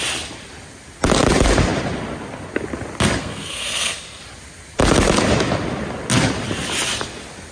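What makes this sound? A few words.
fireworks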